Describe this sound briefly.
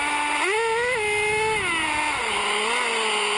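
Traxxas Slayer 4x4 RC truck's small two-stroke nitro engine, heard from on board, idling steadily and revving up and back down several times.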